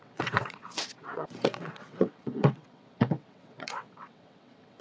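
Irregular clicks, knocks and short scrapes of plastic and rubber as a vacuum motor is worked free of its housing's rubber isolator plungers. The handling noise trails off about three and a half seconds in, with a single click near four seconds.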